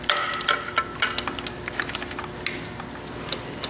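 Irregular small clicks and taps of plastic wiring connectors and corrugated wire loom being handled by hand, the loudest a moment after the start.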